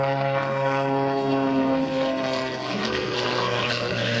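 Super Chipmunk aerobatic plane's piston engine and propeller droning overhead in a steady tone. About halfway through, the drone turns rougher and wavers in pitch as the plane manoeuvres.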